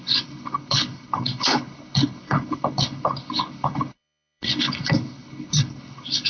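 Coloured pencil writing letters on paper: faint, irregular short taps and scratches of the lead on the sheet, stopping briefly a little past halfway.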